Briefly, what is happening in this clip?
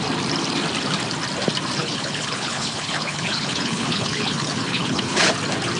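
Water sloshing and splashing as a person swims through a pond.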